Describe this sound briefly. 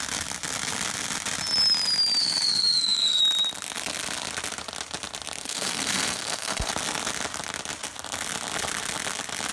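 Consumer ground fountain fireworks spraying sparks.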